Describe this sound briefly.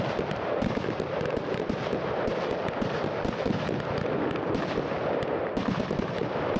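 Weco Power Tec PRO 300.1 compound fireworks cake firing without a break.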